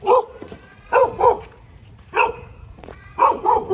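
A dog barking in short, sharp barks: a single bark, then two close together, another single, and a quick run of three near the end.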